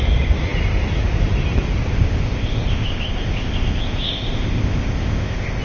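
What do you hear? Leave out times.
Small woodland songbirds calling and singing.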